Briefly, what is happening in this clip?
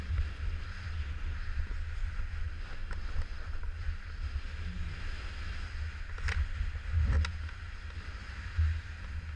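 Wind buffeting the microphone of a jumper's point-of-view camera while descending under an open parachute canopy: a gusty low rumble with a steady airy hiss above it, and a few brief clicks.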